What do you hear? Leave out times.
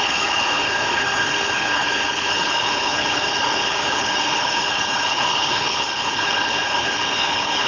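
Steady, high-pitched turbine whine from a large military jet transport aircraft on the ground.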